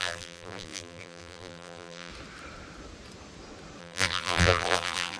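Water splashing and dripping as a hooked Australian bass is lifted out of the creek on a lip grip, with a short flurry of splashing about four seconds in after a quiet stretch.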